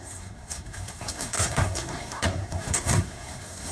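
Fingers scratching at the packing tape and tearing open the flaps of a cardboard box: a series of short, irregular scratchy rasps and clicks, busiest in the second half.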